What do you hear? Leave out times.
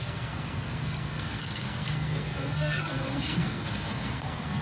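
Low rumble of wind on an outdoor microphone.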